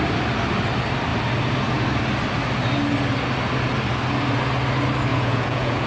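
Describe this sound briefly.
Twin turbofan engines of a Sukhoi Su-30 fighter landing.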